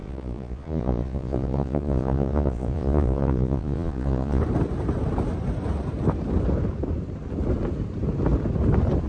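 Strong gusty wind buffeting the microphone ahead of an approaching storm. It is a loud low rumble that rises and falls with the gusts.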